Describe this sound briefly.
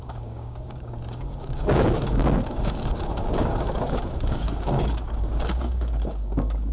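Land Rover engine running off-road at low revs.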